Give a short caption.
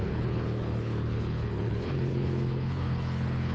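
BMW F900R's parallel-twin engine running under way at road speed, with a steady rush of wind and road noise.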